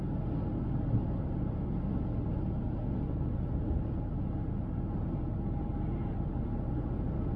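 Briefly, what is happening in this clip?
Car driving at highway speed: a steady low rumble of road, tyre and engine noise.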